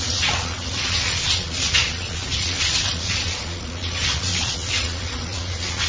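Shower running, water spraying and splashing unevenly as hands work through wet hair.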